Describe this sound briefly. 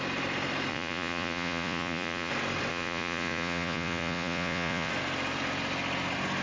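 Kubota B2601 tractor's diesel engine running steadily, driving the hydraulic timber crane.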